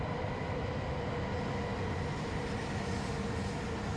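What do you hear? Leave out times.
E5-series Shinkansen train passing at speed close by, a loud steady rush of wheels and air.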